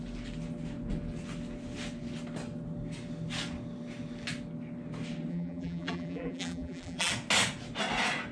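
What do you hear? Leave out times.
Steel rods and tools being handled on a steel workbench and a vise-mounted rod bender: scattered metal clanks and clinks, with a few louder clangs, over a steady low hum.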